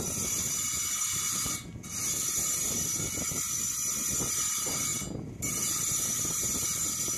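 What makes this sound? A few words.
tile saw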